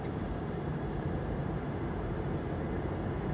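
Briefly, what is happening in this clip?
Steady cabin noise of a Boeing 717 in flight, heard from a window seat: the even drone of airflow and the aircraft's two rear-mounted Rolls-Royce BR715 turbofan engines, with a low rumble underneath.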